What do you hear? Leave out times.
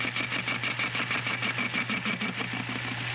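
Metal lathe running under a roughing cut, a carbide-insert tool turning down a rough sand casting: a steady motor hum under the hiss and scrape of the cut.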